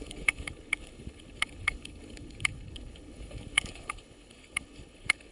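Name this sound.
camera rattle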